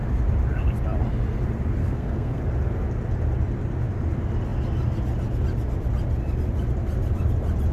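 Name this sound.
decal film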